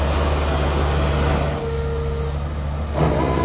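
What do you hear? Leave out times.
Skid steer loader engine running steadily while its side discharge bucket dumps sand.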